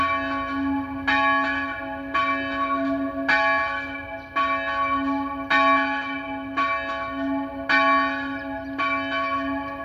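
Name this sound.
church bell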